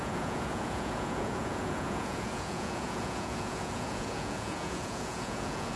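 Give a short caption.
Steady machinery noise of a glass-processing factory line, a loud even hiss with a faint hum of motors.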